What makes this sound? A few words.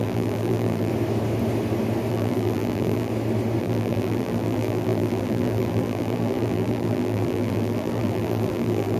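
welding arc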